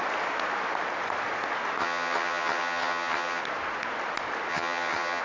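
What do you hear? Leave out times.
Audience applauding.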